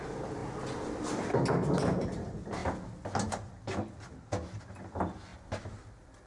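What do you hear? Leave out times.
Passenger elevator's sliding doors rolling with a sustained rumble.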